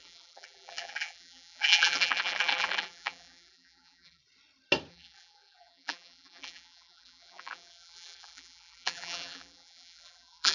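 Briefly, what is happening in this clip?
Soya chunks frying in hot oil in an aluminium kadai and stirred with a metal spatula.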